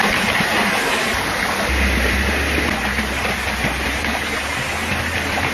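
Steady rushing of a small forest stream, with a few faint ticks and rustles.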